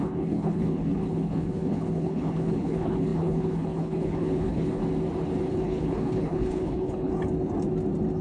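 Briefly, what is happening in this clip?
Cabin noise of an Airbus A320-family airliner taxiing: its jet engines drone steadily at low power over a low rumble.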